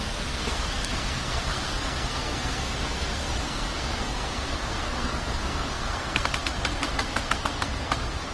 poplar woods, Drava river, Slovenia - creaks, winds, distant traffic hum
Maribor, Slovenia, 20 August, ~20:00